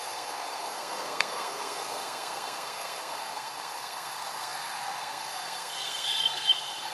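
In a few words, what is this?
ambience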